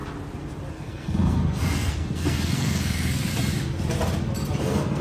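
A low mechanical rumble with a dense rattle, over street noise, growing louder about a second in.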